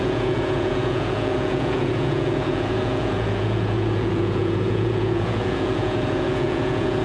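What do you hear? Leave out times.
John Deere 5085M tractor's four-cylinder diesel engine running steadily.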